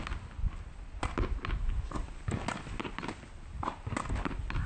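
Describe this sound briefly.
Tennis ball being hit against a practice wall: an irregular string of sharp pops from the ball leaving the racket strings, thuds off the wall and bounces on the asphalt court, with footsteps between shots.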